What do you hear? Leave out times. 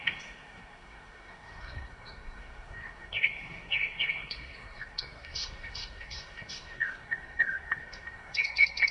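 Songbirds singing and calling: quick trills and runs of short high chirps, one after another in several different patterns, over a low rumble.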